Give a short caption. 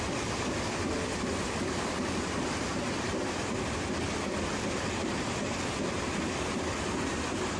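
Water pouring steadily out of waterslide outlets into a splash pool, an even, unbroken noise.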